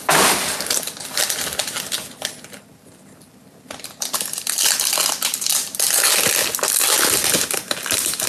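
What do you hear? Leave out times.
Cardboard trading-card box opened and its foil card packs handled, rustling and crinkling with many small clicks.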